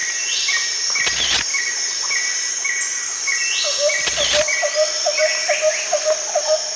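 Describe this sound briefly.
Outdoor nature ambience: several birds singing and calling, with repeated chirps and falling whistled notes, over a steady high insect drone.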